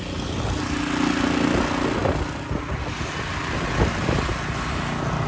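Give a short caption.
Snowblower engine running steadily as it is pushed through deep snow on a sidewalk.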